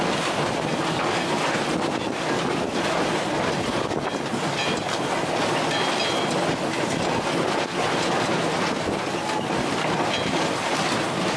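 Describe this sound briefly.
Vintage electric streetcar running along the track, heard from on board: steel wheels clicking over rail joints over a steady rumble and low hum, with short high squeaks now and then.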